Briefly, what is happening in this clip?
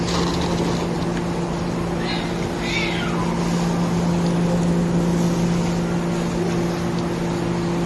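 A steady low mechanical hum.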